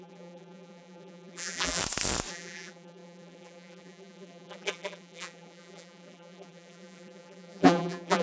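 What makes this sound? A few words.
hammer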